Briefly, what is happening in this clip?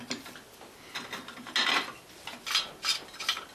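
Steel parts of a wine rack clinking and tapping as the threaded bars are fitted into the steel end plates and square nuts are put on.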